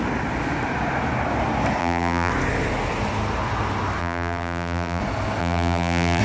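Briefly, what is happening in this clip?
Road traffic: a steady hiss of passing cars.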